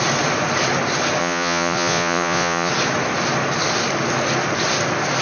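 A hand rubbing and pressing crumbly flour-and-ghee dough in a steel bowl: faint soft rubbing and scraping over a steady hiss.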